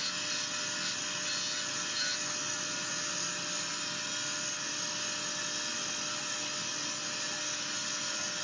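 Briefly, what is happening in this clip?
Hand work in a car's engine bay.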